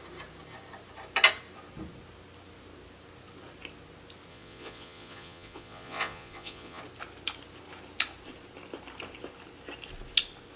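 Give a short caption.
Close-miked eating sounds: scattered sharp, wet mouth clicks and smacks as cheese-sauce-covered king crab leg meat is bitten and chewed.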